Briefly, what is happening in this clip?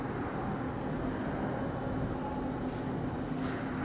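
Ice rink ambience during a hockey game played at the far end.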